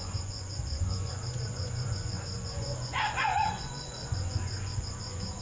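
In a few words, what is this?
cricket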